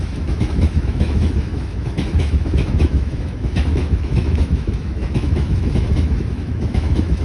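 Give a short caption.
Freight train of loaded open gondola wagons rolling past: a steady rumble of steel wheels on the rails with faint, irregular clicks as the wheels cross rail joints.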